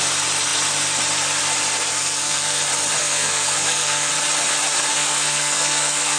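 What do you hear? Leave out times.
Cable clip and nail assembly machine running steadily, a dense continuous mechanical rattle and hiss with a steady hum underneath.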